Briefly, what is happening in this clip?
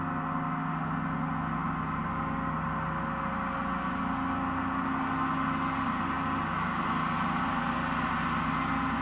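Large Paiste gong played continuously with a soft felt mallet, giving a dense wash of many overlapping tones.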